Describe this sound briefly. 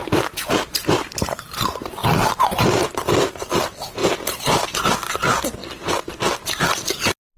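Close-up crunching of ice being bitten and chewed, with rapid, crisp crunches from frosty carbonated ice cubes.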